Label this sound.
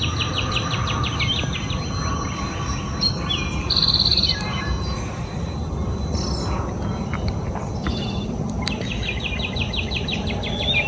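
bird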